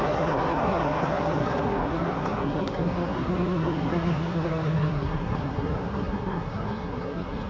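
Street traffic noise, a vehicle passing that is loudest early on and slowly fades away.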